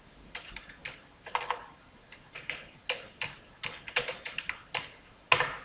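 Computer keyboard typing: a faint, irregular string of key clicks as a search term is typed, with a brief low rumble near the end.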